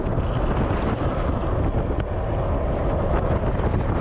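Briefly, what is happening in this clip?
Strong wind buffeting the microphone at speed, over the steady rolling of longboard wheels on asphalt.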